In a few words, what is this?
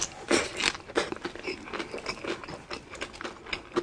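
fried chicken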